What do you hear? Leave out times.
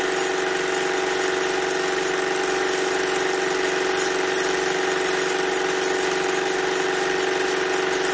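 Benchtop metal lathe running at a steady speed with a spinning disc in the chuck: an even motor-and-gear whine with a thin high-pitched tone above it.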